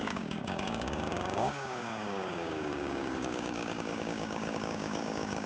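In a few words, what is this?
chainsaw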